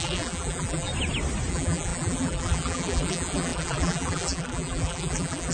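Outdoor wildlife ambience: a steady hiss with low rumble, and a few faint, short bird chirps.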